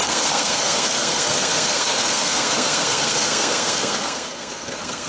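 A loud, steady rushing hiss with no distinct events, easing off a little near the end.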